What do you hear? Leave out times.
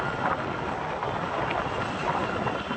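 Steady rush of road traffic and wind buffeting the microphone while travelling along a busy road.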